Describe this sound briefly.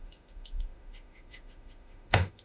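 Small tool and fingertip clicks while working inside an opened iPhone XS: faint scattered ticks.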